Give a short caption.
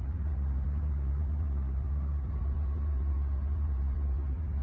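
Volkswagen Parati G3's turbocharged 1.6 four-cylinder engine droning steadily while the car cruises, heard from inside the cabin along with road noise.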